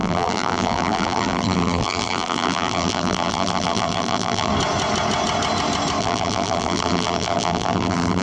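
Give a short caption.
Excavator-mounted hydraulic breaker hammering concrete road slab in rapid, repeated blows over the steady running of an excavator's diesel engine.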